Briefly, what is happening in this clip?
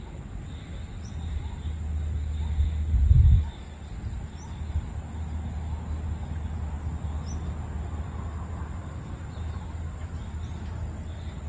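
Evening insect chorus of crickets and other insects, a steady high-pitched shrill.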